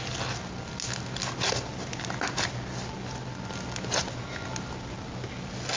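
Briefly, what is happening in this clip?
Pink fluffy slime being stretched, squished and poked by hand, giving faint, irregular little crackles and pops.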